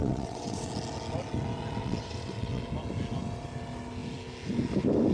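Saito FG-84 three-cylinder radial petrol engine of a large RC scale model Zero running steadily in flight, its propeller drone holding an even pitch. It swells louder near the end.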